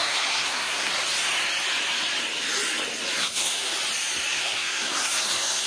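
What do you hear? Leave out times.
Vacuum cleaner running steadily, its nozzle sucking up litter and dirt from a concrete floor: a constant rushing hiss with a faint motor hum and occasional small clicks.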